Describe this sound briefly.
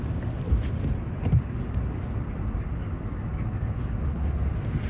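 Street traffic at an intersection: a steady low rumble of car engines.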